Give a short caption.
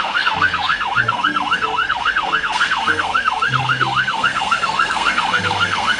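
Fire engine siren in fast yelp mode.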